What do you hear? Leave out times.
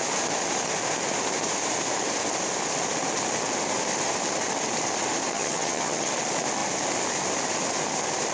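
Heavy rain falling steadily on a waterlogged paved lane, the drops splashing into the standing water.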